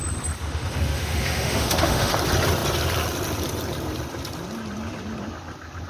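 Open safari jeep driving on a dirt forest track: a low engine and tyre rumble with wind buffeting the microphone, easing off in the last couple of seconds.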